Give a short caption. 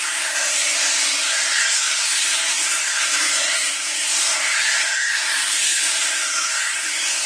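Several control-line combat model aircraft with small diesel engines running together, their overlapping engine notes rising and falling in pitch over and over as the models circle the pilots.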